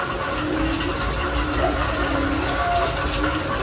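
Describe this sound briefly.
Steady rain falling on a wet concrete yard.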